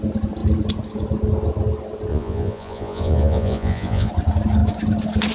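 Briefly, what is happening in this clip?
Pembroke Welsh Corgi's claws clicking and paws pattering on a concrete patio as he gallops.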